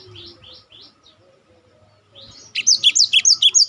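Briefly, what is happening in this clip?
Cinereous tit (gelatik batu) singing.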